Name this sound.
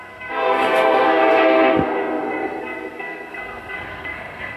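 train horn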